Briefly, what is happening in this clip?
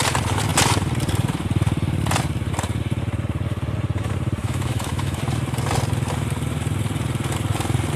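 Small motorcycle engine running at low speed, with scattered clicks and knocks as the tyres roll over a rough gravel lane.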